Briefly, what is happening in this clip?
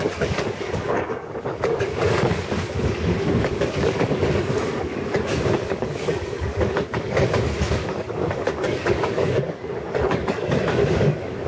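Freight cars passing directly over a microphone set between the rails: steel wheels rumbling and clattering on the track, with a steady droning tone under the clatter.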